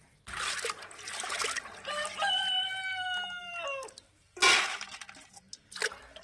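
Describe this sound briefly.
Water sloshing and splashing as dried beans are washed by hand in a pot of water, with small clinks of the beans and vessels.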